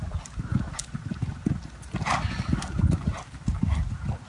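Hoofbeats of a Sella Italiano horse cantering under a rider on a sand arena: a steady run of low thuds.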